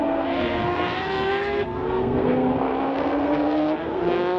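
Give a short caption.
Several racing cars' engines running hard on track, their notes overlapping and climbing in pitch as they accelerate, dropping back at each gear change.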